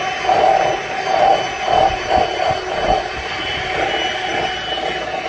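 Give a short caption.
Electric mixer running steadily, whipping cold heavy cream with sweetener and vanilla into whipped cream; the beaters churn through the cream with an uneven, wavering rhythm.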